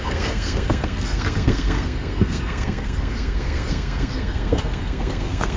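Casters of a wooden furniture dolly rolling under a heavy boxed load: a steady low rumble with a few light knocks.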